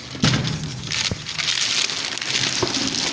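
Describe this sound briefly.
Cardboard carton and plastic wrap rustling and crinkling while a boxed electrical control panel is handled and lifted out, with scattered light knocks.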